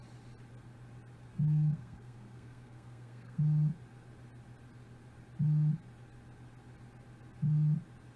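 A low buzz sounds four times, about two seconds apart, each lasting about a third of a second, over a steady low electrical hum.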